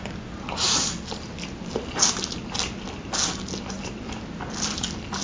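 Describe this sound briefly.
Close-miked slurping and chewing of spicy fried noodles.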